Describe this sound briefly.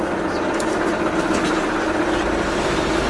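Subway train running through a tunnel, heard from inside the car.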